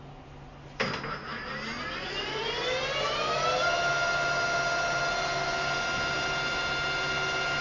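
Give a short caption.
Metal lathe switched on with a click.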